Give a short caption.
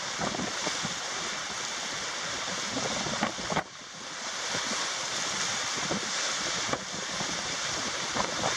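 Churning wake water from a passing loaded lake freighter sloshing and splashing against the canal pier wall, with gusty wind noise on the microphone.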